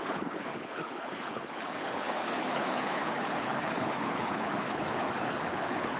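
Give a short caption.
Street traffic with a Z-class tram pulling away from its stop and crossing the intersection.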